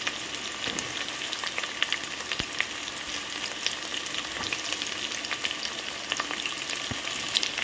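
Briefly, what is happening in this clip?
Hot oil sizzling and crackling in a pot as curry leaves, green chilies and sliced onions fry.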